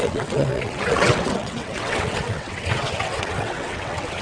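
Shallow sea water lapping and sloshing around wooden outrigger boats as people wade beside them, with wind on the microphone.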